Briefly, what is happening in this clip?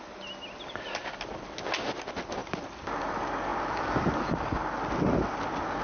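A flock of sheep bleating in a pasture.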